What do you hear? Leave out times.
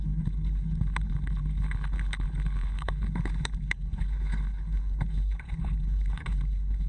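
A vehicle engine running steadily at a constant low hum while moving along a dirt trail.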